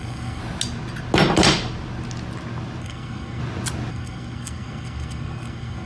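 Flip-top metal lighter handled and struck: a light click about half a second in, then two sharp metallic clicks in quick succession about a second in. After that there is only low room tone with a few faint ticks while the paracord end is heated.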